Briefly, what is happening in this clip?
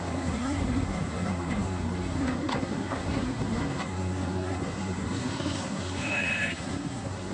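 Radio-controlled hydraulic excavator working.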